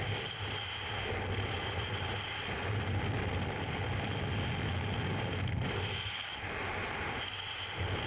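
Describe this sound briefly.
Loud freefall wind roaring and buffeting over a GoPro's microphone in a skydive, with a deep rumble that swells and eases.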